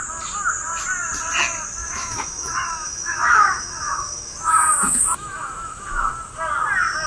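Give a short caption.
Birds calling over and over in crow-like caws, along with a steady high-pitched drone that shifts in pitch a few times.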